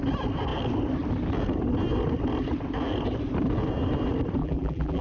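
Wind buffeting the microphone of a camera mounted on a Waszp foiling dinghy under sail, mixed with water rushing and spraying past the hull. A loud, steady rush with a low hum and a faint high whine that comes and goes.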